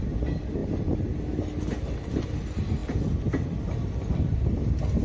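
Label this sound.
passenger train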